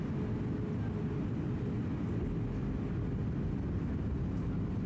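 Steady, low-pitched noise of an Airbus A320 in flight, its engines and the air rushing past the fuselage, heard inside the passenger cabin during the descent to land.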